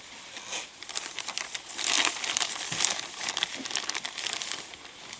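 Close, irregular rustling and crinkling: a dense run of small crackles, loudest about two seconds in, dying away near the end.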